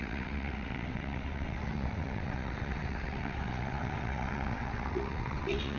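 Steady low outdoor rumble of wind on the microphone and distant road traffic, with a brief faint sound near the end.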